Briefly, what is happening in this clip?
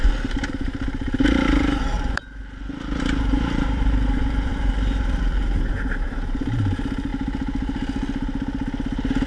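Dirt bike engine running while being ridden on a trail, with clattering and scraping from the rough ground.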